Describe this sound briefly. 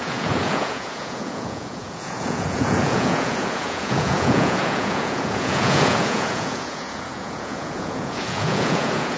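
Ocean waves breaking on the shore.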